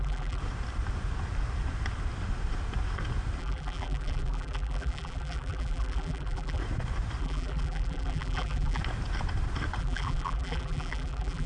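Horses' hooves clip-clopping at a walk on a dusty dirt-and-rock trail, several horses and pack animals in a string, the strikes coming unevenly and thickest about two-thirds of the way through.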